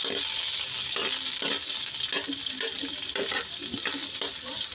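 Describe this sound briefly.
Garlic and onion sizzling in hot oil in a wok, the sizzle fading gradually.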